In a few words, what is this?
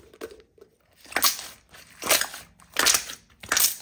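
slime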